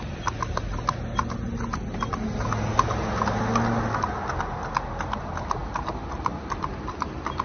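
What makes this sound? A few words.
horse hooves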